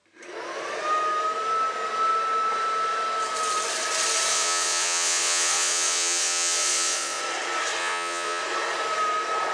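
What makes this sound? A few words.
vacuum cleaner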